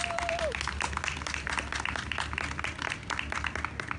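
Light applause from a small group of people: separate handclaps, several a second, irregular and thinning toward the end. A short held voice call, an 'ooh' or cheer, comes near the start.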